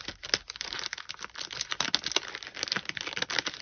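Clear plastic packaging crinkling as a sheet of adhesive-backed pearls is handled: a dense, irregular run of small crackles.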